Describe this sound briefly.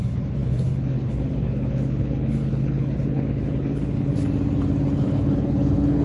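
Vehicle engines running steadily on a dirt track.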